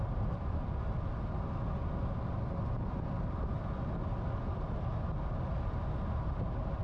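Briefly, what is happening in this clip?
Steady wind rush over a bike-mounted camera's microphone from a road bike riding at over 30 mph, mixed with tyre noise on the asphalt.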